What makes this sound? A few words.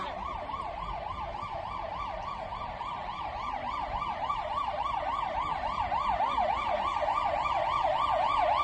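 siren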